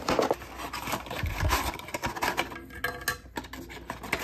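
Rummaging in a product box: scraping and rubbing of cardboard and packaging being handled, with a few sharp clicks near the start.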